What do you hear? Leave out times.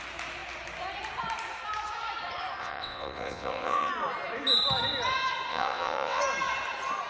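A basketball bouncing on a hardwood gym floor as a shooter dribbles at the free-throw line, while people around the court talk.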